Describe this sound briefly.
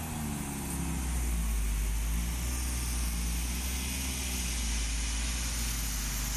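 Heavy diesel engine running steadily, with a thin high whine over it.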